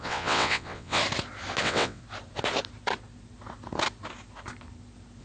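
Irregular crackling and rustling noises for about four and a half seconds, loudest in a few sharp crunches, then they stop, over a faint steady hum from a Hunter Palatine ceiling fan running on low speed.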